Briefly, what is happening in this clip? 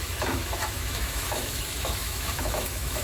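Ground beef with onions and red pepper sizzling in a frying pan, stirred and broken up with a spatula that scrapes the pan at irregular moments. The meat is being cooked until no red is left.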